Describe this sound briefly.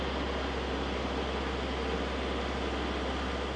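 Compact tractor engine running at a steady speed while the tractor drives slowly, a constant low hum.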